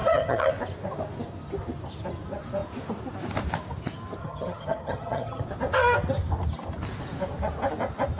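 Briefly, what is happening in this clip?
A rooster and peafowl scuffling.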